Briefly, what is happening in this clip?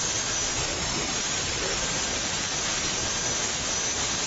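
Angle grinder with an abrasive disc grinding the blade end onto a forged steel drift: a steady, even hiss with a faint high whine.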